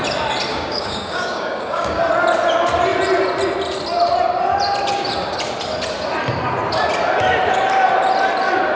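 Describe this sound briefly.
Basketball arena during live play: a crowd chanting together, with a basketball bouncing on the hardwood court.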